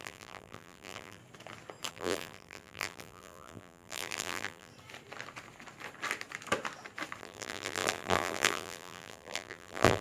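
White plastic courier mailer crinkling and rustling as it is handled and a paperback book is slid out of it, with a couple of sharp knocks near the end.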